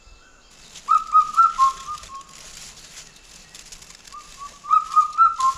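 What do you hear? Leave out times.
A cuckoo calling.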